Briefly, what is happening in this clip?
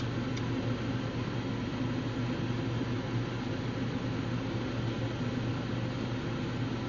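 Steady hum and hiss of a portable gas stove burning under a pan of boiling water, with a few light clicks scattered through.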